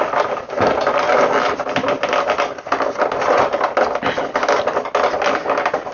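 Cloth rubbing over the hard plastic body of a vintage Star Wars Imperial Shuttle toy during cleaning and polishing. It is a continuous scratchy rustle of quick wiping strokes.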